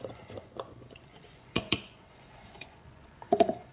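Kitchen handling sounds: pieces of sliced ginger tipped from a glass bowl into a plastic bowl, then containers handled on a wooden worktop. There are two sharp clacks about two seconds in and a short cluster of knocks near the end.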